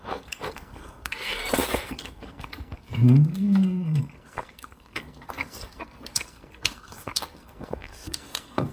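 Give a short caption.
People eating at a table: chewing, with scattered clicks of cutlery and dishes.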